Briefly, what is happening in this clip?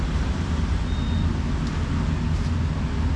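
Steady low rumble of street traffic, with a few faint knocks of a meat cleaver on a wooden chopping block.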